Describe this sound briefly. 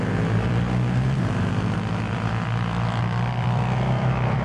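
Sport ATVs (quads) drag racing up a sand hill, their engines revving hard at full throttle with the pitch rising through the gears.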